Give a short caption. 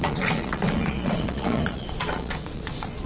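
Irregular light clicks and taps from pet budgerigars in a wire cage.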